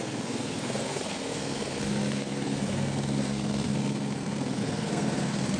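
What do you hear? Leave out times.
Eurocopter AS355 F2 Ecureuil 2 (TwinStar) twin-turbine helicopter hovering low: its main rotor and turbines run with a steady, loud drone and hum.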